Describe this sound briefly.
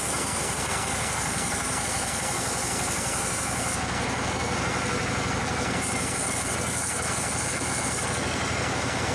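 Band sawmill running steadily, its bandsaw blade cutting lengthwise through a large log of red bayur (Pterospermum) wood, with a continuous dense machine noise.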